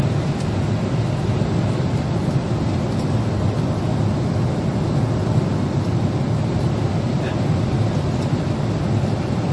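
Steady cabin noise of a Boeing 777-300 airliner in flight, an even low rush of airflow and engines heard from a passenger seat.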